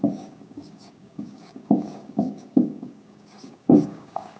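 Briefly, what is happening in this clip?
Marker pen writing on a whiteboard in short separate strokes.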